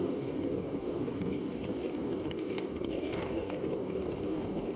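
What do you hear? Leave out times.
Model railway diesel multiple unit running along the track, a steady rumble of the model's motor and wheels on the rails, with scattered light clicks over rail joints and pointwork.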